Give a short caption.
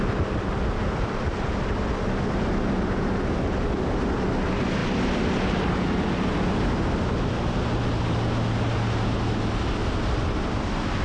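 Fishing boat's motor running steadily underway, its low drone shifting slightly in pitch now and then, under a constant rush of wind and water spray along the hull.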